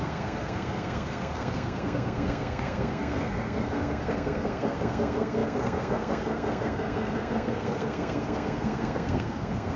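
Steady low engine hum over constant outdoor background noise, with no clear rise, fall or break.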